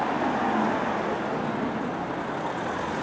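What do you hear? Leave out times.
Steady street traffic noise, with cars driving past close by.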